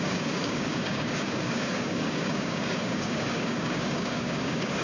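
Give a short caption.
A hay bale elevator's slatted chain conveyor runs with a steady mechanical clatter, with a few light clicks.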